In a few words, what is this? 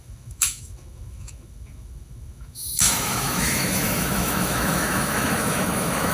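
gas torch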